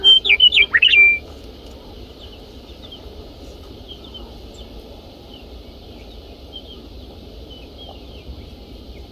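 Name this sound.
bird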